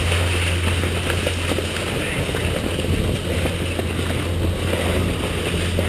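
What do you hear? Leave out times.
Skis sliding downhill over wet, slushy snow: a steady rushing hiss over a constant low rumble, with a faint click now and then.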